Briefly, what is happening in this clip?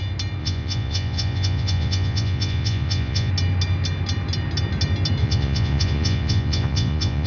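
Level-crossing bell ringing with rapid, regular dings while a diesel locomotive hauling a coal train approaches.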